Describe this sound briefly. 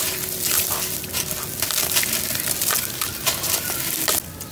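Wet charcoal lumps crushed and crumbled by hand in a basin of water: many sharp crackles and crunches as the pieces break, over water trickling, dripping and sloshing as the grit and water run off the hands.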